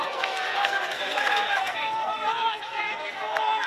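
Several voices shouting at once at a football match, from players and spectators around the pitch, with a few short knocks among them. The shouting drops away near the end.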